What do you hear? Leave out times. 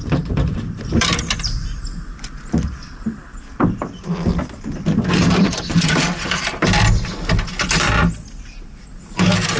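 Irregular knocks, clicks and clatter in a small fishing boat as a freshly caught fish is unhooked and handled, with the fish, rod and tackle bumping against the boat.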